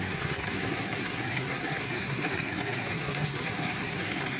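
Food processor running steadily, mixing a thick date filling.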